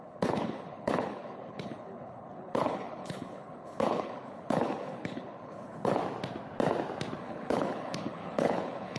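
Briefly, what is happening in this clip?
A Klasek 'Fireworks Show 192' cake of 20 mm shots firing.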